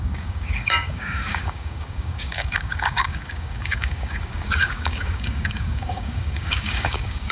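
Eggs rapped on the rim of a frying pan twice, about six and a half seconds apart, each a sharp metallic tap with a short ring. Soft crackling of eggshells being pulled apart follows each tap.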